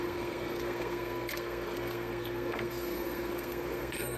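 Three light metallic clicks as a fuel injector is worked up and out of a Caterpillar C15 diesel cylinder head by hand, over a steady background hum.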